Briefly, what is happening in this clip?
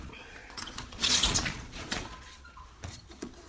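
Handling noise while a metal cooking pot of hot water is carried: scattered knocks, clinks and rustles.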